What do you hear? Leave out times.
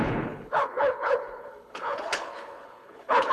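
A dog snarling and barking again and again, in about five spells.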